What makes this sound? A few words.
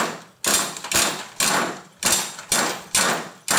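pull starter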